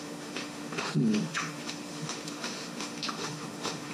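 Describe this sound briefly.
Metal spoons and forks clicking and scraping against ceramic bowls and plates while people eat, with some chewing.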